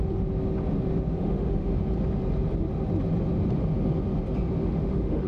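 Cabin noise of an Airbus A320-232 taxiing, its IAE V2500 engines at idle thrust: a steady rumble with a steady hum over it.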